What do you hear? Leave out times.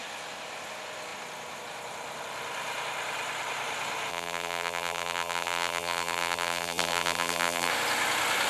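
Mack dump truck driving past.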